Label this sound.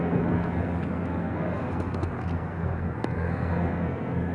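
car engine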